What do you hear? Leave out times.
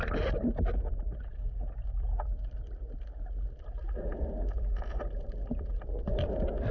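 Muffled underwater water noise picked up by a diving camera: a steady low rumble with irregular swells of sloshing and gurgling and scattered small clicks, as the sea surges.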